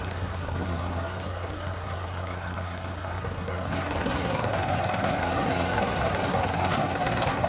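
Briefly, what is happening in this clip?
Diesel engine running steadily: a JCB 3DX backhoe loader at work.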